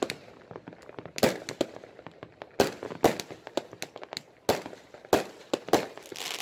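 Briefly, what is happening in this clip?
Aerial fireworks and firecrackers going off.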